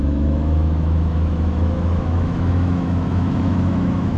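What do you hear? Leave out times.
Hitachi ZW310 wheel loader's diesel engine working, revving up and dropping back again several times as it loads.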